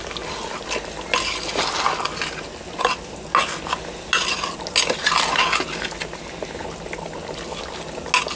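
Wet squelching of raw, spice-marinated chicken pieces being pressed and mixed by hand in a small clay pot, coming in a few short spells. Two sharp clicks stand out, one midway and one near the end.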